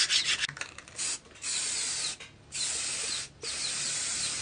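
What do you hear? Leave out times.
Sandpaper rubbed rapidly back and forth along a wooden axe handle, in long runs of fast strokes with two short pauses.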